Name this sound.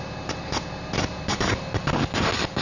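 electrocautery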